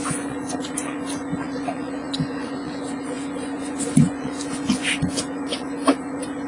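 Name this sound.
pen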